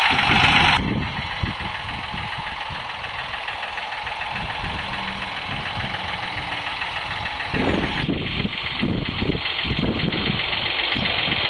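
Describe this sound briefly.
Simulated diesel engine sound played by the sound card through the small speaker of a radio-controlled G-scale railcar as it runs.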